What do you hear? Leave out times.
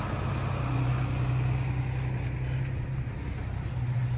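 Diesel engine of a D20P crawler bulldozer running continuously as it works, its low note rising and falling with the load.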